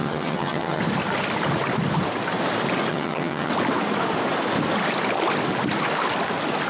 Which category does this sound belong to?
Soundscapes > Nature